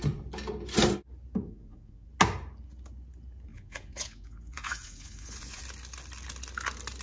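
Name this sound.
breakfast cooking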